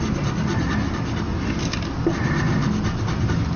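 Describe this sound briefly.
Black pencil scratching and rubbing across drawing paper in repeated shading strokes. About ten sharp ticks are scattered through it.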